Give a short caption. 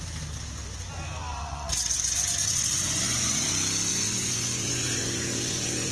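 Mud-bog truck engines revving hard through a mud pit.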